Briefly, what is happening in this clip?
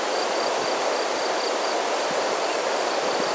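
Insects, likely crickets, chirping in a fast, steady pulse over a constant rushing hiss of outdoor ambience.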